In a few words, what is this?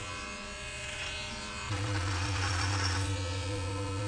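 electric trimmer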